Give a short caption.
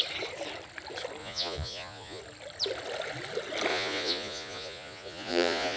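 Water splashing and churning as a person swims and thrashes through a stream.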